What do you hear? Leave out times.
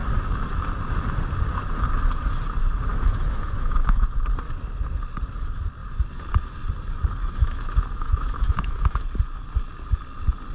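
Mountain bike rolling along a dirt singletrack, with wind buffeting the microphone and the rattle and knock of tyres and frame over the trail. A steady high buzz runs under it.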